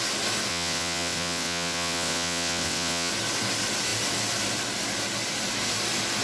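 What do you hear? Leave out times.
Refractory gunning nozzle spraying: compressed air blasting the refractory mix out in a loud, steady hiss, with a steady hum underneath.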